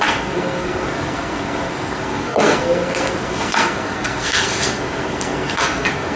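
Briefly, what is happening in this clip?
A small plastic box being crushed underfoot by block-heeled shoes on a tile floor.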